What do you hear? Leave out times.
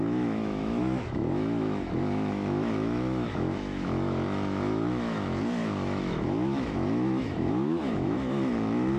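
Yamaha YZ450F dirt bike's single-cylinder four-stroke engine being ridden hard, its revs rising and falling over and over as the throttle is worked through the gears.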